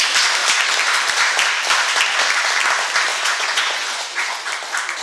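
Lecture audience applauding, dense and steady, thinning out and fading over the last second or two.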